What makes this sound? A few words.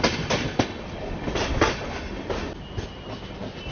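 train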